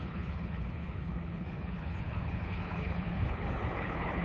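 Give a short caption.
Jet engines of a Thai Airways wide-body twin-jet airliner, heard as a steady, rumbling roar that swells slightly as the aircraft slows on the runway just after touchdown.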